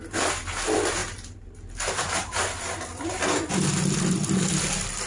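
Scattered rustling and handling of a plastic bag holding tofu, then, about three and a half seconds in, a kitchen tap starts running steadily into a steel sink as the tofu is rinsed.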